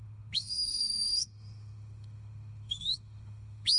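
Shepherd's whistle commands to a working sheepdog: a long whistle that sweeps up and holds high, a short rising chirp near three seconds in, and another long rising-then-held whistle starting just before the end.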